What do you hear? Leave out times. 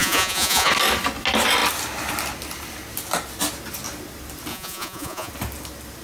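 A cardboard box being moved and handled.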